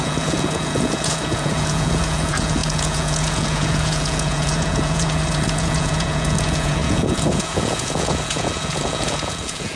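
Wind buffeting the microphone over a burning wooden house, with short crackles and a steady low engine hum that stops about seven seconds in. A few louder knocks come about seven and a half seconds in, and the sound cuts off shortly before the end.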